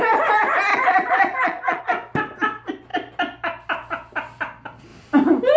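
Two women laughing hard together: a long string of short, rhythmic laughs that trails off, then a fresh burst of laughter near the end.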